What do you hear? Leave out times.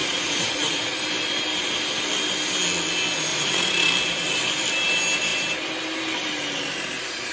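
Table saw running steadily as thin wooden strips are ripped through it.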